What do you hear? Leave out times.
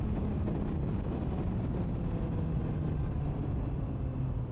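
Kawasaki ZX-6R's inline-four engine on its stock exhaust, heard from the saddle over wind rush.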